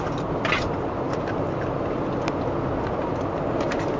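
Steady road noise inside a moving car's cabin, with a few short, faint crisp clicks over it.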